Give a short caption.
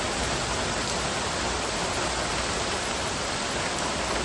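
Steady rain falling: an even hiss, with a few faint drop ticks now and then.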